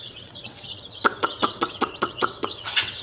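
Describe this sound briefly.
Domestic chicken chicks peeping.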